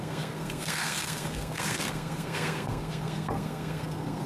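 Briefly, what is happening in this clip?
Hands swishing flour across a wooden board and handling a ball of dough.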